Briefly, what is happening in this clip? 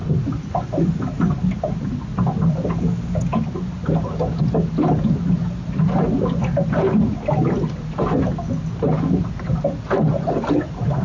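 Water slapping and knocking irregularly against a small boat's hull over a low steady hum.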